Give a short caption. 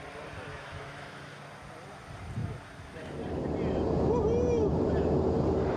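Single-engine light propeller plane.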